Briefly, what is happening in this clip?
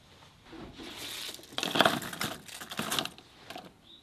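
Fresh cabbage being roughly cut and handled: crisp crunching and tearing of the leaves in several bursts, with a few sharp knocks in between.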